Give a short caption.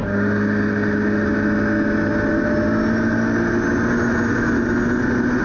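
Turbocharged 1.8 L Yamaha four-cylinder racing jet ski engine running hard at speed, its pitch stepping up several times.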